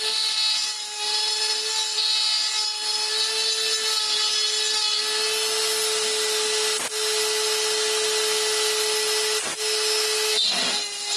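Trim-router spindle of a desktop CNC running at high speed with a steady high whine, its end mill cutting a test pocket into aluminium plate.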